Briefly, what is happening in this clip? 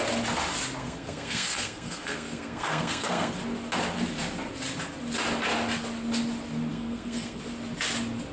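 Irregular knocks, clicks and rustles of a Cube Stereo Hybrid e-mountain bike being handled and its cardboard packaging pulled off, with a low hum that comes and goes.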